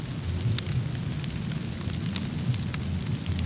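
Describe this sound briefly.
Wind buffeting the microphone in a low, uneven rumble, with scattered sharp crackles and clicks throughout.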